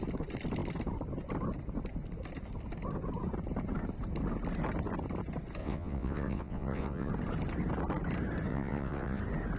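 Wind buffeting the microphone and road noise from a moving e-bike, a steady low rumble broken by many small rattles and knocks.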